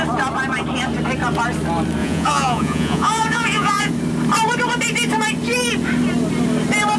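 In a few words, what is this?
boat motor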